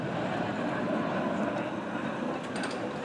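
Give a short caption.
San Francisco cable car running on its street track.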